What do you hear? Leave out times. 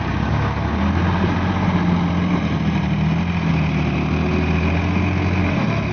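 Sonalika DI-50 RX tractor's diesel engine working under load as the tractor climbs out of a flooded paddy onto a steep bank.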